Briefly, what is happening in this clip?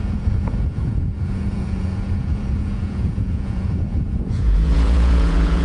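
Homemade steel organ-pipe steam whistle, 12 inches in diameter with a 60-inch bell, blown in two long blasts of an amazingly deep note.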